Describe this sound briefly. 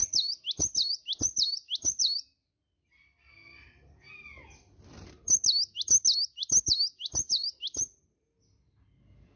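Cinereous tit (gelatik batu) singing: bursts of four or five quick, sharp whistled notes, each falling in pitch.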